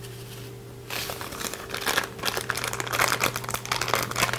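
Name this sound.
plastic bag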